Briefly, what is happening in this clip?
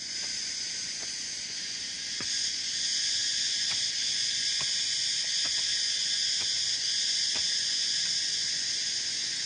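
Steady high-pitched insect chorus.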